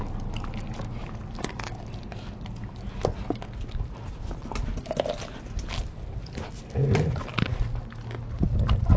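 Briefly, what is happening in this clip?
Dogs biting, tearing and chewing at a raw whole chicken held in a hand, with many sharp cracks and wet tearing sounds.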